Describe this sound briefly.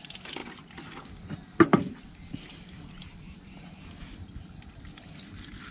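Small fish being handled in the shallow water in the bottom of a wooden boat: splashing and trickling water as they are picked up and dropped into a plastic bucket.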